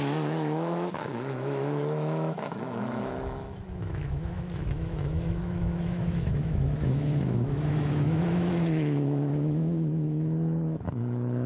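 Mitsubishi Lancer Evolution IX rally car's turbocharged four-cylinder engine at speed on a stage, revving up and dropping back again and again through gear changes.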